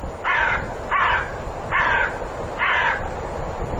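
A bird calling four times, harsh calls a little under a second apart.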